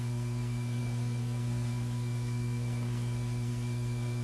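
Steady low electrical hum with fainter higher overtones and light hiss: background hum on an old film soundtrack between lines of narration.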